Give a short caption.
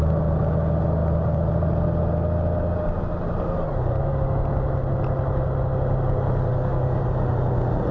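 Motorcycle cruising at steady speed, its engine drone running evenly under wind and road noise.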